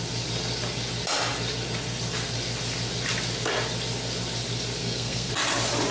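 Steady sizzle of food cooking on the stove over a low steady hum, broken by a few sharp clicks and clinks of a knife against a saucepan and then the counter as butter is cut into a pot of broccoli and the knife is set down.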